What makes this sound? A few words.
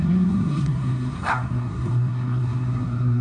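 dog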